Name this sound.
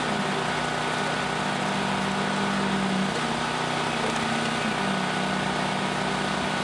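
construction machinery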